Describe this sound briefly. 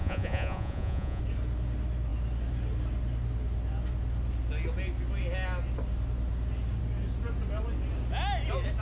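Steady low drone of a large fishing party boat's machinery running.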